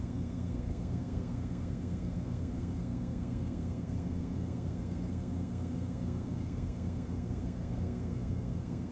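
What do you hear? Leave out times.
Oxy-acetylene brazing torch flame hissing steadily on a copper line at the compressor, over a steady low mechanical hum from running refrigeration machinery.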